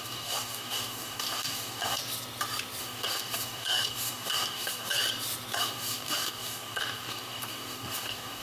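A string of faint, irregular light metallic clicks and rubs as the fork nut is turned by hand onto the Yamaha YL1 front fork tube, the clicks loudest about halfway through.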